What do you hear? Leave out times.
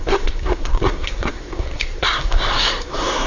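Close-miked eating of sticky braised trotters: wet lip smacks, biting and chewing.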